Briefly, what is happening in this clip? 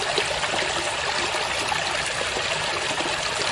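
A fast-flowing river rushing steadily over rocks, a constant even hiss of white water.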